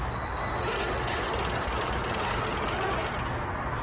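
RC4WD TrailFinder 2 K10 scale rock crawler's electric motor and geartrain whirring steadily as it crawls, with a brief high whine about half a second in.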